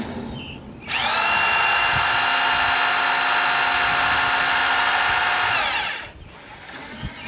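Half-inch electric drill run at full speed for about five seconds, spinning up quickly and winding down, twisting a long taut length of wire clamped in its chuck to take the temper out and straighten it. A short knock comes shortly before it starts.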